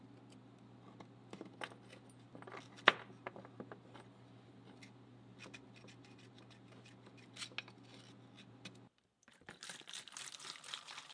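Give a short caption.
Small steel rifle parts and hand tools clicking, scraping and clinking against one another and the workbench in scattered sharp taps.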